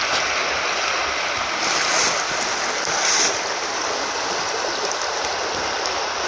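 River water running, a steady rushing hiss, with two short louder water sounds about two and three and a half seconds in.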